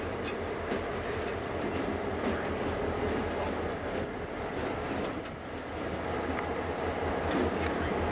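EMD GP38-2 and GP38-3 diesel locomotives, with 16-cylinder two-stroke 645 engines, running together as a steady low drone, with a few faint clicks over it.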